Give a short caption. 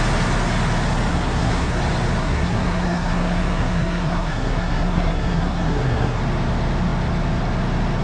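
Faluwa boat's engine running steadily under way, a loud, even drone heard from on board.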